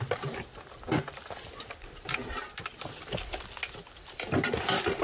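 Footsteps on rocky ground and split firewood knocking and shifting on a loaded wooden A-frame carrier as it is carried, a scatter of small knocks and clicks. Near the end comes a louder, short pitched sound.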